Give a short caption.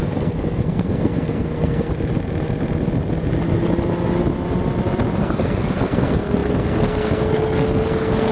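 Motorcycle engine running while riding, its pitch climbing several times as it accelerates, with wind noise on the microphone.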